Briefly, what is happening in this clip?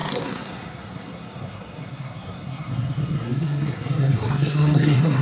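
Street traffic noise: vehicle engines running, with people's voices.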